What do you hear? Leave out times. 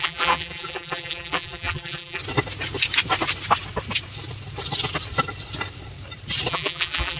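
A gloved hand kneads soft, oily dough in a bowl, making faint, irregular squishing and sticky slapping sounds.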